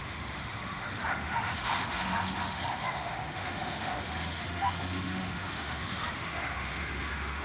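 Animal calls: a run of short, quickly repeated high cries that starts about a second in and fades out by about five and a half seconds, over a steady low hum.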